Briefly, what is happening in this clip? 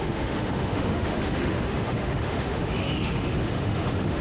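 Go-kart running at speed on track, heard from a helmet-mounted camera: a steady, rough rumble with wind buffeting the microphone.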